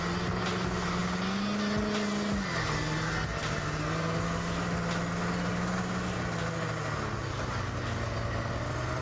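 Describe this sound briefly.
Yamaha snowmobile engine running under way, heard from the rider's seat.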